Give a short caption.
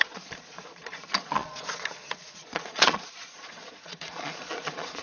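Irregular clicks, knocks and rustling from hands working rubber vent and purge hoses into place by the charcoal canister.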